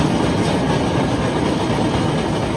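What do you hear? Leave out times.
Forging-shop machinery on a steel-bar feeding line running: a steady, mostly low machine noise with faint knocks throughout.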